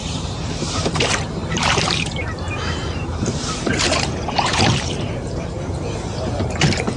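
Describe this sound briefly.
Oars working a rowboat at a steady stroke.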